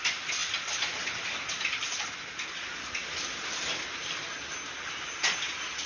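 Polythene garment bags rustling and crinkling close to the microphone, a dense run of irregular crackles over a steady hiss of factory noise, with one sharper crackle about five and a half seconds in.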